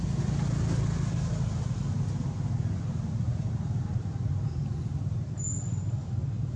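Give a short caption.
Steady low outdoor background rumble.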